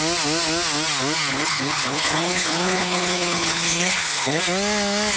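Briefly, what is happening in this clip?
Stihl two-stroke chainsaw cutting through a felled thanni (Terminalia bellirica) log under load, its engine speed wavering as the chain bites.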